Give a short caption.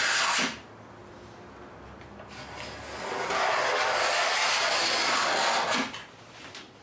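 Utility knife scoring a sheet of Formica laminate along a straightedge.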